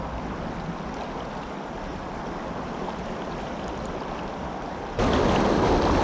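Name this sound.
river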